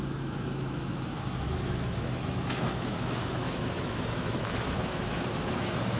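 Dodge Ram Power Wagon pickup's V8 running at low speed as it crawls through mud toward the camera, a steady low drone that grows gradually louder as the truck approaches.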